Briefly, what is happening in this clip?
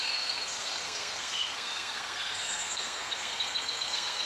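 Forest ambience: many birds chirping and whistling in short, overlapping high calls over a steady background hiss.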